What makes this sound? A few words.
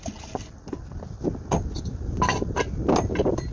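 pressure cooker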